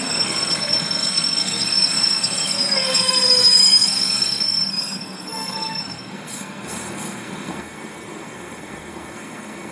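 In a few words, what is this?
train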